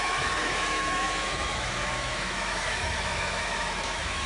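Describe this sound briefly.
Handheld hair dryer blowing steadily, a constant rush of air with a thin steady whine.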